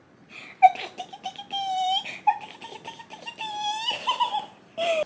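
A baby squealing happily: a few long, high-pitched drawn-out squeals with short giggly bursts between them.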